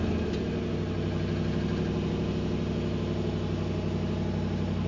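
Lexus GX470's 4.7-litre 2UZ-FE V8 idling steadily just after a cold start, through a straight-piped exhaust with the muffler deleted.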